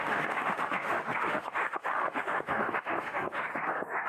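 A roomful of people applauding: dense, steady clapping.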